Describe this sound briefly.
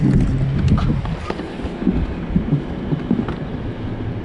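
Items being rummaged through in cardboard boxes: a string of short clicks and knocks as hard plastic VHS cases and other objects are picked up and knocked together.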